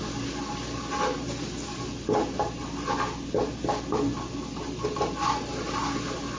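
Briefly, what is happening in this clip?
Wooden spoon stirring and scraping in an aluminium pan, knocking against the metal now and then as a bouillon cube is worked into garlic frying gently in olive oil, with faint sizzling underneath.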